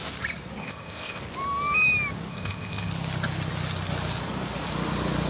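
A young macaque gives one short, high, whistle-like call about one and a half seconds in, rising then falling in pitch. A steady low drone builds up underneath in the second half.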